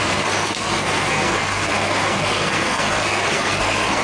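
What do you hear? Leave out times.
Steady rain falling on a garden and a swimming pool, drops hitting the pool water and the ground in an even, unbroken patter.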